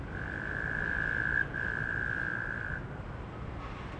Frogs calling, Sony ECM-MS907, Sony Hi-MD MZ-RH1